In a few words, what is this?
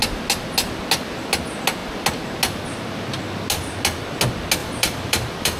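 hammer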